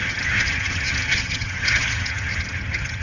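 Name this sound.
skis on snow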